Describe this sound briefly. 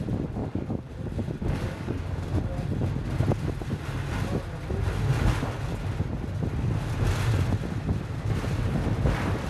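Funicular car running down its rails: a steady low rumble, with wind buffeting the microphone.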